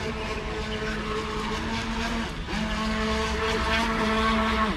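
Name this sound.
model boat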